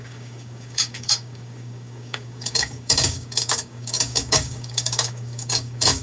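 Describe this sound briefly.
Hunter Discovery ceiling fan running with a low steady hum.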